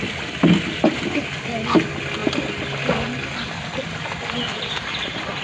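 A few short knocks, the loudest just at the start and others about a second and one and a half seconds in, over a faint outdoor background with low murmured voices.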